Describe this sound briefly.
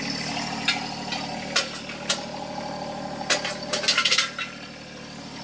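A compact tractor's diesel engine idling steadily, with a few sharp metal clanks from a steel jack stand being handled and set down.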